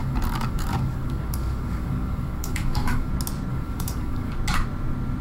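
Irregular, scattered clicks of a computer mouse and keyboard, over a faint low hum.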